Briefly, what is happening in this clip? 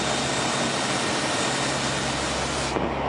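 Steady drone of an aircraft in flight heard from inside the cockpit: engine noise with a low steady hum under a constant rush of air.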